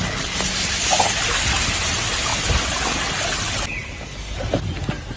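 Large meat patty sizzling in a wire grill basket over hot charcoal, a steady hiss that cuts off abruptly about four seconds in. A few light knocks follow.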